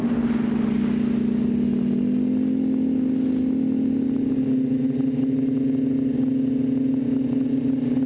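TBS Discovery quadcopter's electric motors and propellers droning steadily, heard from the camera mounted on the craft itself. The pitch rises a little about two seconds in.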